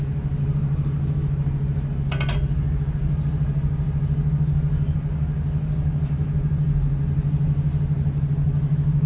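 A steady low hum, with a short cluster of light clicks about two seconds in.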